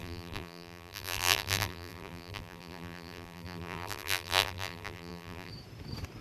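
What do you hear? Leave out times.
Hands handling an airgun target of denim layers and a boxed pound of lard: rustling and crinkling of cloth and cardboard packaging with a few sharp clacks.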